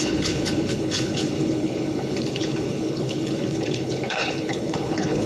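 Hot oil sizzling in a frying pan as a skimmer scrapes against the pan in quick repeated strokes, scooping out pieces of fried bread. One sharp clank about four seconds in.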